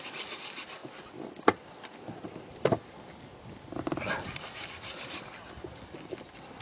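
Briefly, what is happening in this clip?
Wooden pole rubbing and knocking against a small boat as it is pushed through shallow water, in irregular bursts.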